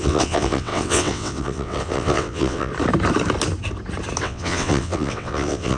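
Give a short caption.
Cardboard packaging insert being torn and scraped while a plastic Transformers figure is pulled free of its ties, making irregular crackles, scrapes and plastic clicks.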